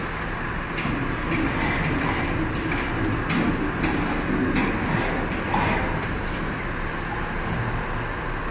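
Bottled-water refilling machine running with a steady hum and rush. A few sharp clicks come around the middle as its valve handles are worked and the plastic gallon jugs are moved.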